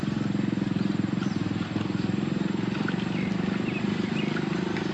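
An engine running steadily: a low, finely pulsing drone, with faint short high chirps above it.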